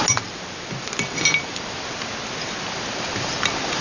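Mostly quiet, with a few faint, light clinks and ticks from handling at a fly-tying vise while a silver oval tinsel rib is wound up through the hackle.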